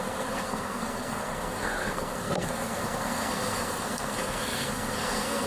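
Honeybees humming steadily at an opened hive, with one sharp knock near the middle.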